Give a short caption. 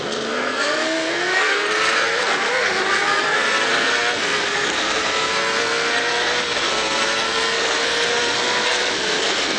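Racing motorcycle engine at high revs, heard onboard with heavy wind noise.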